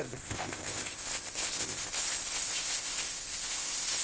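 Steady high-pitched insect drone in woodland, with a brief low murmur of a voice near the start.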